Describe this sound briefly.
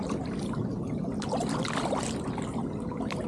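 Kayak paddle strokes in calm water.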